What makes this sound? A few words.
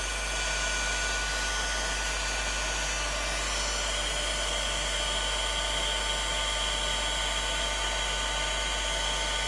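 heat gun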